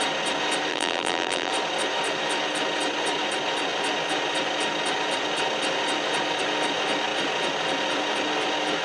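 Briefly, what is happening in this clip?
Metal lathe running under power, a boring bar taking a cut inside the bore of a rebrazed gear blank.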